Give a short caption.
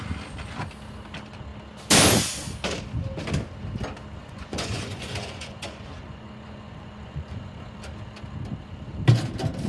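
Rear-loader garbage truck idling at the curb while refuse is tipped and thrown into its rear hopper, with scattered clattering knocks.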